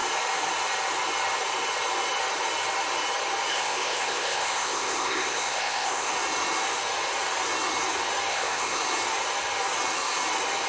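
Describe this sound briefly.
An old hot air gun (heat gun) running steadily on its lowest power setting, blowing hot air to shrink a rubber sleeve.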